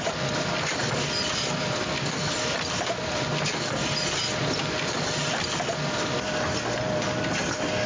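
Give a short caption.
Banknote processing machinery running, stacking and banding $100 notes, with a fast, continuous mechanical clatter.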